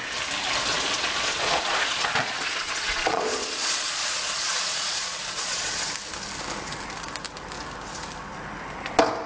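Butter and minced garlic sizzling in a frying pan while being stirred, with a few clicks of the utensil against the pan. A sharp knock just before the end is the loudest sound.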